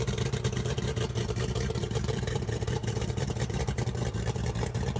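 OMC 300 hp two-stroke V8 outboard engine running steadily out of the water on a trailer, cooled by a garden hose on the lower unit.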